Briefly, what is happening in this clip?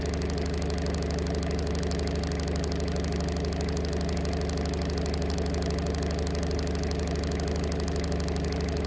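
Vehicle engine idling steadily.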